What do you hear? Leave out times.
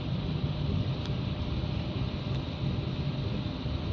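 Steady jet-engine and airflow noise heard from inside a Boeing 737 airliner, with a constant low hum underneath.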